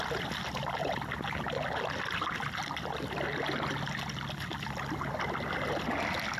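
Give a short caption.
Wind and water noise around a small boat.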